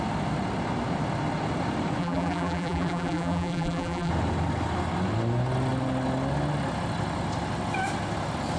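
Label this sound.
fire engine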